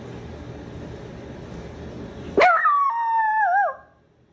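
Small dog giving one long howl about two and a half seconds in, lasting just over a second, its pitch wavering and sliding down at the end. Before it, a steady background noise that stops as the howl begins.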